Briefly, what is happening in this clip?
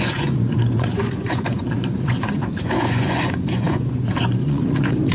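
A person slurping instant ramen noodles off a fork in several short, noisy slurps.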